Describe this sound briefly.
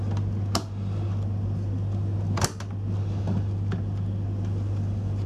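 Desktop RAM modules being handled and pressed into their motherboard slots: scattered clicks and knocks, a few of them sharp, over a steady low hum.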